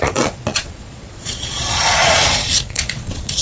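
Craft knife slicing through a collaged paper board along a steel ruler: a faint scraping stroke lasting about a second and a half in the middle, with light clicks of the blade and ruler before and after.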